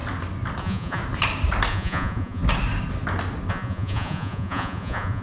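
Table tennis rally after a serve: the ball ticking off the paddles and bouncing on the table in a quick run of sharp clicks for several seconds.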